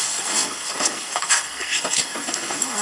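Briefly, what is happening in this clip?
Soft rustling and light taps of tarot cards being handled and laid down on a table.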